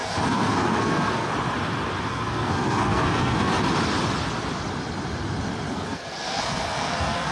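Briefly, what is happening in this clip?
Small Gulf of Mexico waves breaking and washing up the sand.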